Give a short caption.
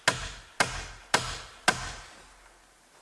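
Hammer driving nails into wooden framing.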